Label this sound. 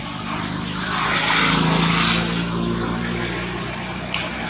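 engine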